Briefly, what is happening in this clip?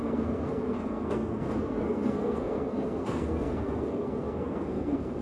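Metro train running, heard from inside the carriage: a steady loud rumble of wheels and motors.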